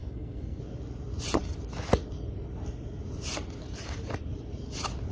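Pokémon trading cards being flipped through by hand, each card slid off the front of the stack to the back with a soft flick: about seven flicks, irregularly spaced, over a faint steady hum.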